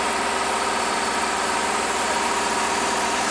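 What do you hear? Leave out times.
A crane truck's engine running steadily while the crane lowers its load.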